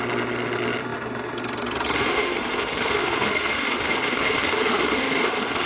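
Drill press spinning an end mill, used as a makeshift milling machine on a metal part. About two seconds in the cutter bites harder and the sound grows louder and harsher, with a steady high-pitched squeal over the motor's hum.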